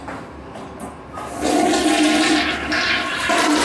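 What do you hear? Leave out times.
Danze toilet flushing.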